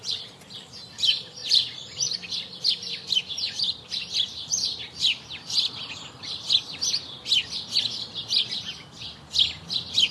Soundscapes > Nature
Kinver - Blackbirds Sing in Spring
Blackbirds sing in the garden in spring.
bird, birdsong, blackbird, england, nature, uk, village